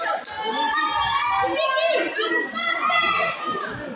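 Several children's voices shouting and calling out over one another, high-pitched and continuous, echoing in a large hall; the voices ease off near the end.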